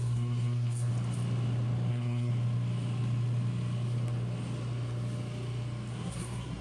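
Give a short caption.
Working model of a ship's triple-expansion steam engine running in its display case, its propeller spinning, making a steady mechanical hum.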